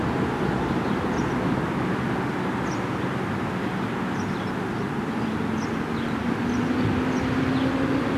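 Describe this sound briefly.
Road traffic: a steady wash of vehicle noise.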